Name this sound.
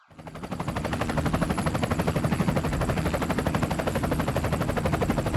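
machine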